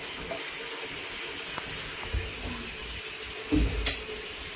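Tap water running in a steady stream into a bathroom sink, an even hiss. A single sharp knock about three and a half seconds in.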